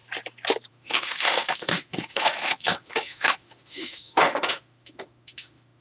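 A sealed hockey trading-card box being torn open and its contents handled: a quick run of crinkling, tearing bursts for about five seconds, then a few light taps.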